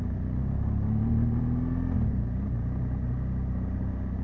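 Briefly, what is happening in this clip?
Motorcycle engine running under a steady low rumble of wind and road noise.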